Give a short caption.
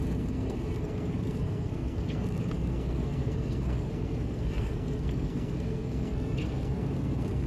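Steady low rumble of a vehicle driving at highway speed on wet pavement, heard inside the cab: engine and tyre noise, with a few faint ticks.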